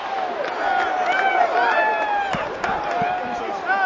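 Several men shouting and whooping in celebration over stadium crowd noise, their drawn-out yells overlapping, with a few sharp smacks about two and a half seconds in.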